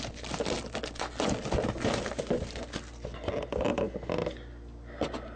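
Clear plastic shrink wrap being peeled and crinkled off a cardboard trading-card box, in irregular crackles with a sharp crack about a second in, dying away near the end.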